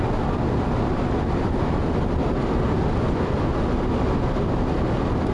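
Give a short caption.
Steady road and engine noise heard inside a car cruising at highway speed.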